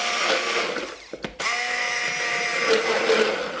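Small electric jug blender running, puréeing ripe banana with the liquid ingredients of a brownie batter. It runs in two bursts, stopping briefly about one and a half seconds in before starting again.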